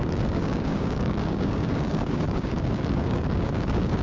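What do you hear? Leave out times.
Steady wind rush over the microphone of a BMW S1000XR motorcycle riding at speed, loud and unbroken, with no change in pace.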